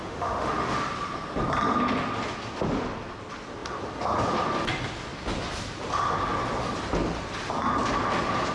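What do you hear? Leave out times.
Bowling alley sound.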